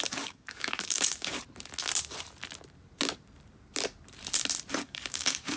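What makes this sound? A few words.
slime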